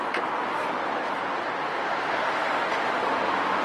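Steady background street traffic noise, with a single sharp click about a third of a second in.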